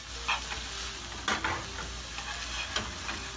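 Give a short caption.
Shredded chicken, onion and peppers frying in a pan with a steady sizzle while a metal spoon stirs and scrapes. The spoon clinks sharply several times.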